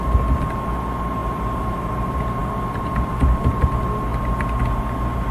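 Steady low hum and hiss of the recording's background, with a constant thin high tone, and a few faint clicks of a computer keyboard as a username and password are typed.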